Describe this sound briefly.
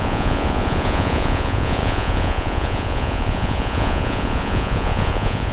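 A car driving along a road: steady tyre and engine rumble, heaviest in the deep bass.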